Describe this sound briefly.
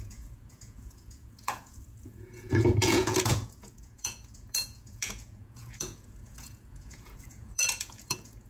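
Utensils clinking and scraping against a bowl of instant fried noodles, in scattered sharp clinks.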